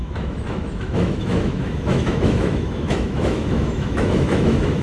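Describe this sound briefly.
New York City Subway R211A train running past on the elevated steel structure, its wheels clacking over the rail joints in a rapid string of clicks.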